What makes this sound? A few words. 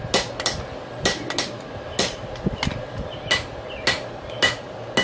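hammer on anvil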